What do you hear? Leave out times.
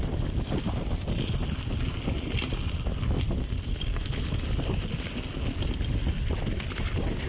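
Mountain bike rolling down a dirt forest trail: wind buffeting the action-camera microphone, with the bike rattling and clicking over bumps and roots.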